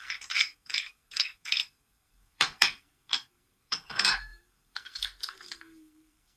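Plastic measuring spoons and a plastic measuring cup clattering as they are handled and set down: a quick run of rattling clacks, then several separate sharp knocks and a last short clatter.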